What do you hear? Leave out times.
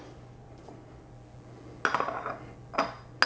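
Water poured from a pitcher into a textured metal jar standing on a glass-platform kitchen scale.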